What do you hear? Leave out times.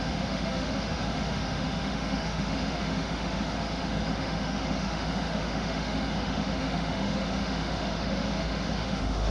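Diesel engine of a JCB crawler excavator running steadily.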